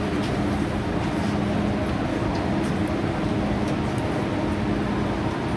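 Steady hum and hiss of an MTR Kwun Tong line M-Train standing at a station platform with its doors open.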